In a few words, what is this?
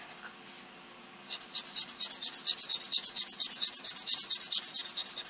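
marker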